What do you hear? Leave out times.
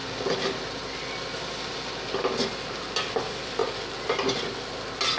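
A metal spoon scraping and knocking against a stainless steel pot as diced pork, potatoes, onion and carrots are stirred while they pan-fry, over a steady sizzle. The clatter comes in irregular bunches.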